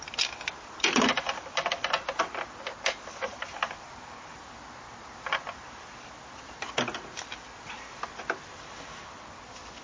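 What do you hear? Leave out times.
Scattered clicks and small clattering knocks of hard plastic parts being handled: a brake pressure bleed kit's bottle and its reservoir cap adapter and hose fittings.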